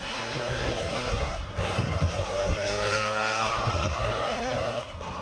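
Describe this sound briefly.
Two-stroke racing scooter sidecar outfits revving hard up a hill one after another. The engine pitch climbs and drops back several times.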